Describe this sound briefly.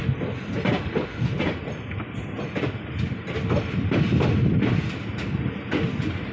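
Passenger train coaches running, heard from on board: a steady wheel rumble with irregular sharp clacks as the wheels cross rail joints and points.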